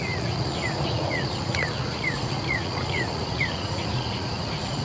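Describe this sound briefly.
Steady high-pitched insect drone from crickets.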